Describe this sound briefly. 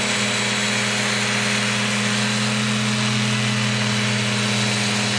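Paramotor trike's engine and propeller running steadily.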